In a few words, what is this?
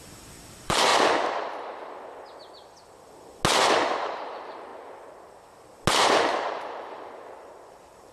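pistol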